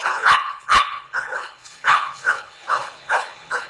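Cocker spaniel barking in a quick string of short barks, about two or three a second: excited demand barking at something held just out of its reach.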